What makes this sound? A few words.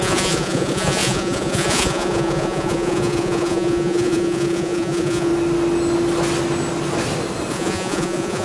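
bag making machine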